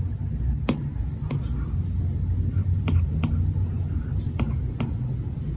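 Stylus tip tapping on a tablet's glass screen: about seven faint, sharp clicks at irregular intervals, the loudest about half a second in, over a low steady hum.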